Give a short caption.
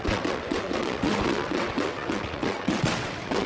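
Fireworks display.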